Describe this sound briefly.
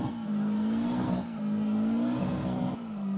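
Classic Toyota Corolla doing a burnout: the engine is revved hard over and over.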